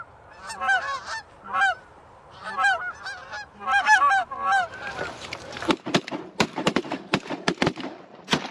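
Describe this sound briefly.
Canada goose honking and clucking.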